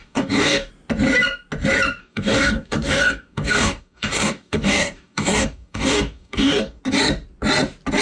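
Hand file rasping back and forth across the end of a hickory hammer handle clamped in a vise, in quick, even strokes a little over two a second. The file is rounding the handle's corners so it will fit the hammer head's eye.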